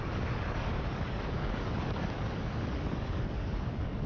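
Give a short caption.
Motorcycle riding at a steady road speed: the engine's drone mixed with heavy wind buffeting on the microphone, a steady deep rumble.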